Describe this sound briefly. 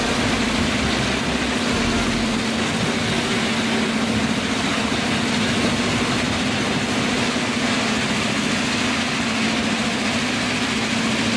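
Stone crushing and screening plant running, a steady dense clatter of crushers, screens and conveyor belts.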